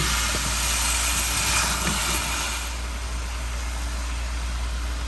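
Apple slices sizzling in melted butter in a stainless steel pot as they are poured in, a steady hiss with a few small knocks of slices landing; the hiss fades after about three seconds. A low steady hum runs underneath.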